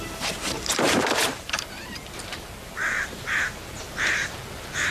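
A short clatter of knocks about a second in, then a crow cawing four times, about half a second to a second apart.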